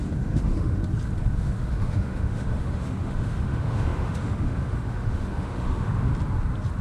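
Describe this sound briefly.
Wind buffeting an action camera's microphone outdoors, a steady low rumble with faint voices in the background.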